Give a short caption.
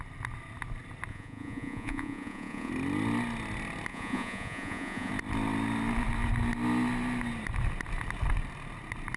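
Beta 250RR enduro motorcycle engine running under way on a bumpy dirt track, its revs rising and falling several times, with frequent sharp clicks and knocks.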